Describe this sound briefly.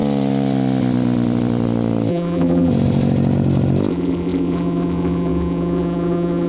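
Minibike engine heard from on board at racing pace, revs climbing along the straights and falling away into the corners.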